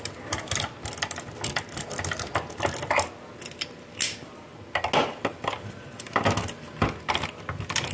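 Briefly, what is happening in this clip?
Hand screwdriver taking screws out of an incubator's plastic base: irregular sharp clicks and taps as the bit seats, turns and knocks against the plastic.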